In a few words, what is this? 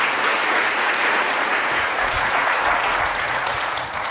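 audience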